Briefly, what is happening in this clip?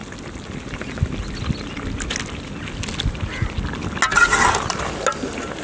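Metal ladle stirring and lifting thick chicken gravy in a large iron kadai.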